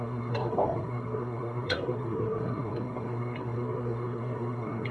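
A metal spoon clinks against a ceramic plate several times, about five light clinks, the sharpest a little past one and a half seconds in, over a steady background hum.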